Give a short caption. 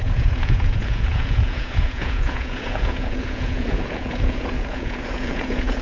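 Mountain bike riding down a dirt singletrack trail: wind buffeting the camera microphone and tyres rolling over dirt.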